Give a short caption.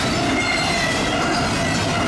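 Double-stack container train's cars rolling past on the rails, a steady rumble with a constant hum and a high, wavering wheel squeal above it.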